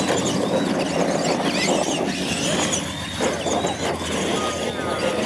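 Radio-controlled monster trucks racing side by side down a paved straight: their electric motors and gears whine, rising and falling in pitch, over the gritty crackle of tyres on the pavement. The sound starts suddenly and drops off near the end as the run finishes.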